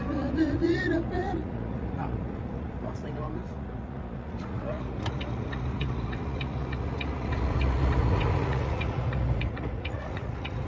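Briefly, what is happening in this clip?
Cab of a Volvo semi-truck under way: the diesel engine and road noise run steadily.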